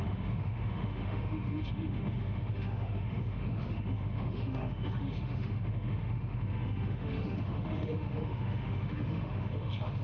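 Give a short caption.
Inside a moving Tejas Express passenger coach: a steady rumble of the train running on the track, with a strong low hum.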